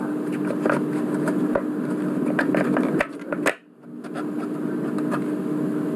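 Sharp plastic clicks and knocks of a cordless-drill battery being handled and slid into a homemade battery adapter, over a steady background hum. The sound drops out briefly about three and a half seconds in.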